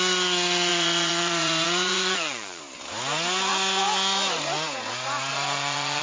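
Stihl chainsaw cutting through a thin tree trunk: the engine revs up to full throttle and holds, drops back briefly about two seconds in, then revs up again, its pitch sagging lower under the load of the cut before it falls back to idle near the end.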